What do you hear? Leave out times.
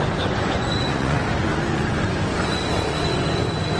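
Road traffic: vehicle engines running close by in a steady rumble.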